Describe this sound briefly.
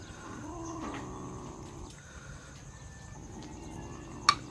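Eating balut with a metal spoon: sharp, irregular clinks of the spoon against a glass sauce bowl and metal tray, between softer wet mouth sounds of chewing and slurping.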